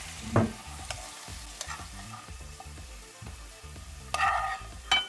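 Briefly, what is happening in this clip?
Asparagus sizzling in a nonstick frying pan as the spears are stirred and tipped out, with a few knocks against the pan.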